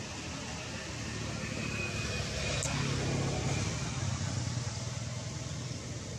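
A motor vehicle engine running off-screen, with a low hum that grows louder about one and a half seconds in and eases off near the end, like a vehicle passing. A single short click about two and a half seconds in.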